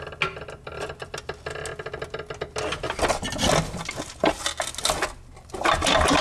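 Rusted steel suspension hardware under a car being worked loose by hand. A faint steady hum is followed by scattered metal clicks, which build near the end into a burst of loud metallic clattering and scraping as the bottom plate comes free.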